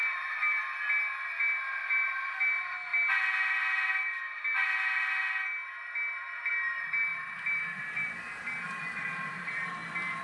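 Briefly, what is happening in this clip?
Athearn F59PHI model locomotive running under an economy SoundTraxx sound decoder: simulated diesel prime mover sound from its small onboard speaker, almost drowning out the motor and gear drivetrain noise.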